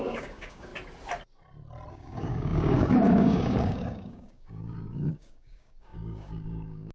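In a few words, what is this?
tiger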